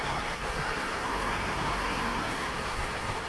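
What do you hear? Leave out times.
International Harvester tractor's diesel engine idling.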